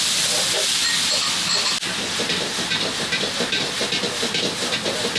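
Vegetables stir-frying in a wok with a steady hissing sizzle, broken by frequent short knocks and scrapes of cooking utensils.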